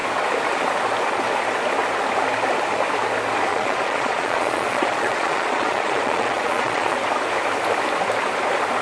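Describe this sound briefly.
Shallow, clear stream running over stones and small riffles: a steady, unbroken rush and babble of water.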